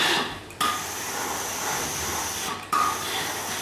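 Steam-generator iron releasing steam onto cotton fabric: a sharp hiss at the start, a steadier, quieter hiss for about two seconds, then another sharp hiss about three seconds in.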